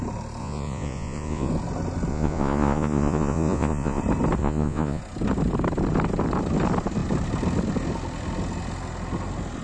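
A JCB 3DX backhoe loader's diesel engine revs hard as the front bucket lifts a load of soil over a tractor trolley. It dips briefly about five seconds in and eases off near the end.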